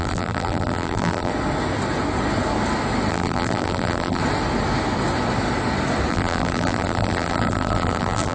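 Steady low mechanical hum and rush of a Slurpee frozen-drink machine running, with a single sharp click about a second in.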